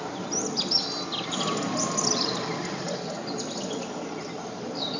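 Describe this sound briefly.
Small birds chirping and twittering.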